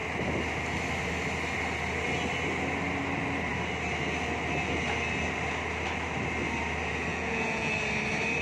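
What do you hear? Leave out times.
Tracked excavator's diesel engine running steadily while it digs, with the steel bucket clanking and scraping on rock and soil several times.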